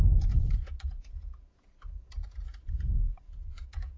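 Computer keyboard keys clicking in a quick, uneven string as a short command is typed, with a low rumble near the start and again about three seconds in.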